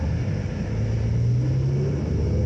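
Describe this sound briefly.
A New Flyer Xcelsior XD40 diesel city bus engine, heard from inside the cabin. It idles steadily at a stop.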